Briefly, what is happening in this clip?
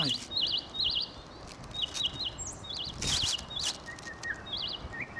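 Small birds chirping over a steady hiss of outdoor background noise, their short high chirps coming in quick runs throughout.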